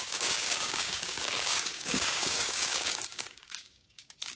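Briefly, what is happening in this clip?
Plastic bags of diamond painting drills crinkling as they are handled and laid down on the plastic-covered canvas.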